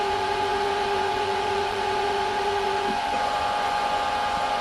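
Hitachi U-2000 spectrophotometer running mid-scan in the ultraviolet range: a steady mechanical hum made of several whining tones. A lower whine cuts off about two and a half seconds in, and a higher tone takes over shortly after.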